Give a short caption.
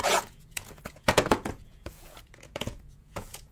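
Plastic shrink wrap being torn and peeled off a sealed trading-card box.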